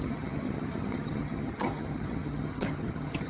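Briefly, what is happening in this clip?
Steady outdoor background noise on a quiet street.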